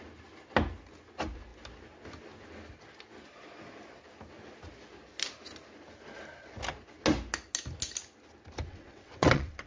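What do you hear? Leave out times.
Plastic door trim panel of a 2019 Kia Optima being pried off its retaining clips with a plastic trim tool.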